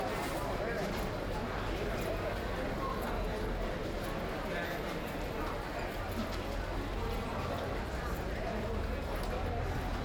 Ascolto il tuo cuore, città, Chapter LXXVIII - “Walk to outdoor market on Saturday in the time of covid19” Soundwalk
“Walk to outdoor market on Saturday in the time of covid19” Soundwalk
Chapter LXXVIII of Ascolto il tuo cuore, città. I listen to your heart, city.
Saturday May 16th 2020. Walk in the open-door square market at Piazza Madama Cristina, district of San Salvario, Turin, sixty seven days after (but day thirteen of Phase II) emergency disposition due to the epidemic of COVID19.
Start at 11:57 a.m., end at h. 00:24 p.m. duration of recording 26’42”
The entire path is associated with a synchronized GPS track recorded in the (kml, gpx, kmz) files downloadable here: